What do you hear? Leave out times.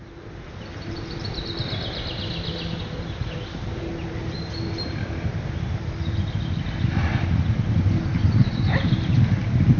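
Loose horses galloping and cantering, their hoofbeats drumming on soft sandy ground.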